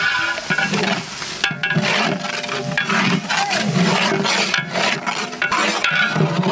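A long metal ladle stirs and scrapes thick masala around a large aluminium cooking pot, in irregular strokes with knocks against the metal, while the paste fries and sizzles. The onion-tomato masala is frying down until it is ready for the crabs to go in.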